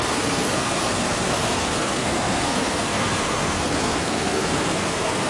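Iguazu Falls, a huge waterfall, heard close up: a loud, steady roar of falling water with no let-up.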